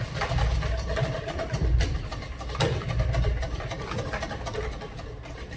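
Wire whisk beating thick, emulsified aioli in a stainless steel mixing bowl as the last of the oil is squeezed in: a rapid run of clicks and scrapes from the wires against the bowl, with one sharper clink about two and a half seconds in.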